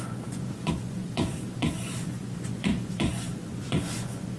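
About six short, sharp clicks at uneven spacing over a faint low hum. These are the clicks of selecting and dragging handwritten items on a drawing screen.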